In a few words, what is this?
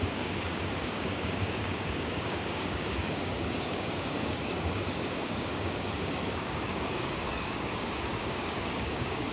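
flowing water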